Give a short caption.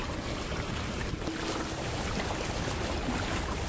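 A steady, unbroken rushing noise with no clear pitch.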